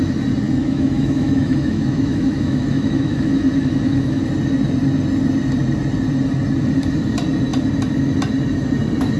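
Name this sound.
gas burner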